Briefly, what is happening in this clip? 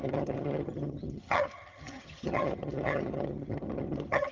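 Karelian bear dog barking repeatedly at wild boars.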